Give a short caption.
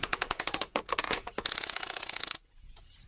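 Pneumatic nail gun firing nails into plywood: a string of sharp shots.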